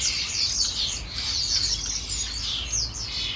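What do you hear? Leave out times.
Several garden birds chirping and singing without a break, quick high chirps overlapping one another, over a low rumble.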